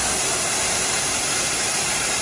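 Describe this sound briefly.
Laser die-board cutting machine running while it cuts plywood: a steady, loud hiss of blowing air.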